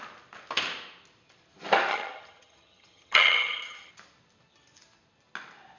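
Steel blade being taken off the underside of a tipped-over push mower, knocking against the deck and wooden blocks: a handful of separate knocks and clanks of metal and wood. The loudest, about halfway through, is a ringing metal clank.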